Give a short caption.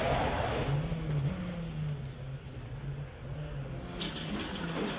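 Turbocharged 600 hp rallycross supercars accelerating and passing at speed. Their engine notes rise and fall through the gears, loudest on two close passes, with a few sharp cracks between.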